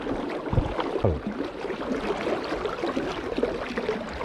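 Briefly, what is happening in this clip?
River water rushing steadily around a wading angler, with a few dull low thumps.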